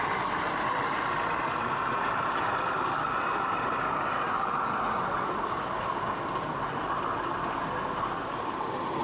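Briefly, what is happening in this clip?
Sound-fitted OO gauge model diesel locomotive's engine sound running steadily through its speaker, with a thin high whine held through most of it.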